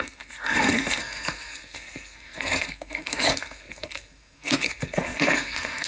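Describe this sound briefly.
A parcel box being torn open by hand: packaging tearing, crinkling and rustling in irregular bursts with sharp clicks and short pauses.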